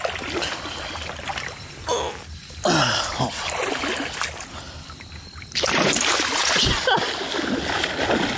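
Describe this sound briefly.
Water splashing and sloshing at the bank over a steady low rumble.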